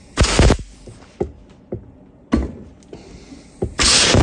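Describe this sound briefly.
Short blasts of compressed air from a blow gun fired into the bleeder port of a Triumph TR6 hydraulic cylinder, used to force out a piston seized by rust. The three blasts come between many sharp clicks and metal knocks from tools against the cylinder in the vise.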